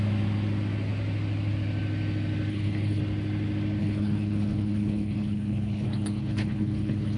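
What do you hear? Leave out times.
1962 Mercury Monterey's 352 FE V8 idling steadily, with a few light clicks over it.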